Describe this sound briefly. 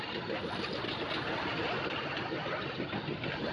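Bamboo train (norry) running along the rails: its small engine runs steadily under a continuous fast rattle of the wheels and platform on the track.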